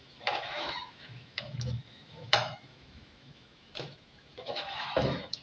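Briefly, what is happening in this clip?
Irregular light clicks and short crackling bursts from a pan of hot frying oil with freshly fried spring rolls draining in a wire spider strainer.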